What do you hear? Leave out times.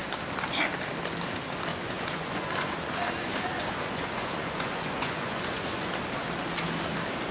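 Footfalls of a pack of marathon runners on an asphalt road, many quick irregular slaps over a steady outdoor hubbub of crowd and street noise.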